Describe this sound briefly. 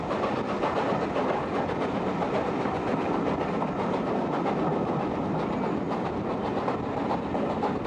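Steam-hauled passenger train running over jointed track, heard from an open carriage window: a steady rumble and rush of air.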